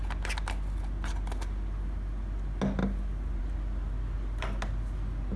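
Plastic screw-top lid being unscrewed and pulled off a jar of clear slime: a run of small clicks from the threads and the handled jar, a louder knock a little past halfway, and a few light knocks near the end as the lid is set down. A steady low hum sits under it.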